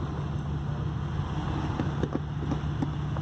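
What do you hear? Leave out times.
Jeep Cherokee XJ engine running steadily at low revs as the Jeep crawls over boulders, with a few sharp clicks and knocks from the rocks under the tyres.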